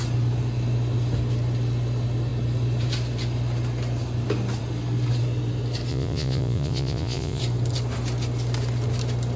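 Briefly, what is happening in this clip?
Crabs being stir-fried in a pan, with a utensil scraping and clinking against the pan over a steady low hum.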